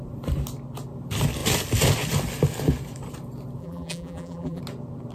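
Hands handling cosmetic bottles and packaging. There is a sharp click at the start, then a rustle about one and a half seconds in with a few knocks after it, then only light ticks.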